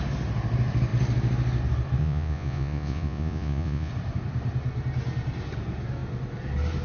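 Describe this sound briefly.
City street traffic.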